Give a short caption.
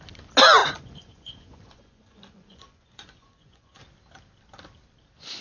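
Dogs eating from bowls, with faint scattered clicks of chewing and lapping.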